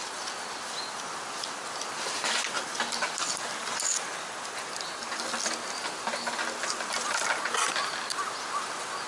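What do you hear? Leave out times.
Scattered light taps and scrapes on wooden boards over a faint steady hiss.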